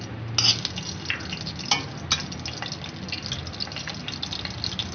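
Ghee sizzling and crackling in a hot kadhai as ground asafoetida (hing) is tipped into it, with scattered sharp spatters. The loudest crack comes about half a second in.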